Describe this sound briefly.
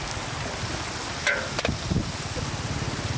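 Shallow water running steadily in a stream across the ground, with a few brief splashes and knocks.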